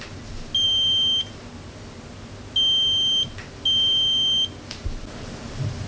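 Buzzer of a DIY metal detector kit beeping three times as it senses metal. Each beep is a steady high tone under a second long: one about a second in, then two close together around three and four seconds.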